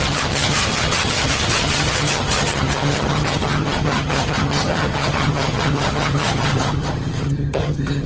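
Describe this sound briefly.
Scrubbing a soapy floor by hand with a cloth.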